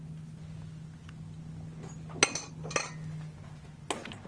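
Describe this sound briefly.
Office sounds: typing on a computer keyboard in bursts.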